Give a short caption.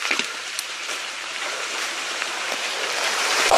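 Water running and sloshing in a small stone irrigation channel while a blockage of sods, mud and weeds is pulled out by hand.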